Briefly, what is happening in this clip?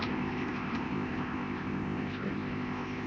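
Hidromek 300LC crawler excavator's diesel engine running steadily under load as it digs and loads a dump truck. Its note shifts a little up and down with the working movements.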